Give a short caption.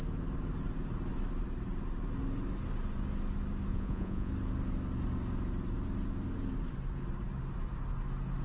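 Dodge Charger Daytona 392's 6.4-litre HEMI V8 cruising at light throttle, heard from inside the cabin as a steady low drone over road noise.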